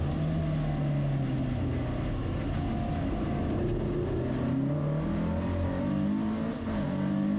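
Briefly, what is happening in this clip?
2386cc Volkswagen air-cooled flat-four race engine on twin 48 IDF downdraught Weber carburettors, heard from inside the cabin under hard driving. Its note climbs and drops again and again as the car accelerates between corners and lifts off.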